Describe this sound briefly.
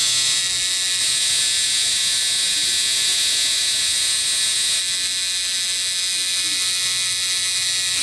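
Stingray X2 rotary tattoo machine running with a steady high buzz, its give adjustment backed out about three turns for a softer, less solid hit.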